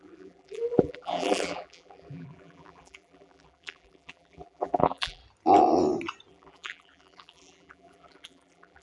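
Close-miked chewing and wet mouth clicks of a person eating rice and dal by hand. Two louder bursts come about a second in and about five and a half seconds in.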